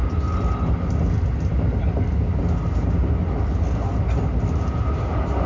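Keikyu limited express electric train running along the line, heard from inside the front car behind the driver's cab: a steady low rumble of wheels on rail.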